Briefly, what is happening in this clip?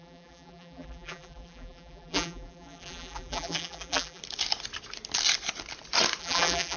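Foil wrapper of a Panini Prestige football card pack being torn open and crinkled by hand.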